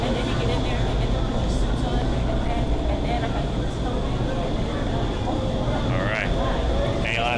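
Loud, steady rush of air from an indoor skydiving vertical wind tunnel running at flying speed with flyers in it, with a thin steady high whine over the low rumble. Voices talk briefly over it near the end.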